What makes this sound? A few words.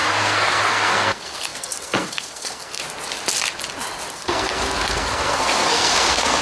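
street traffic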